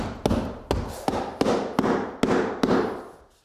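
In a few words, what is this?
mallet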